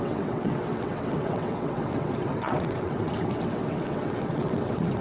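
Steady wash of water and wind noise on a boat at sea, broken by a sharp knock about two and a half seconds in and two smaller knocks near the end.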